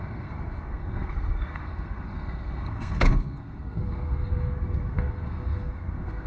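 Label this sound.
car door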